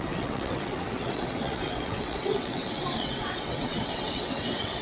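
GWR Class 802 bi-mode train moving along the platform, its wheels squealing high and steady over the rumble of the running gear.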